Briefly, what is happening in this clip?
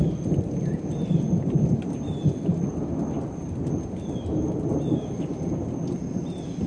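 Thunder from a thunderstorm rumbling low and rolling.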